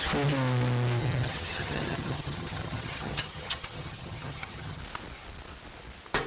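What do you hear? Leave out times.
LED backlight strips being pried and snapped off a flat-screen TV's sheet-metal back panel: a long run of sharp clicks and snaps, bunched in clusters.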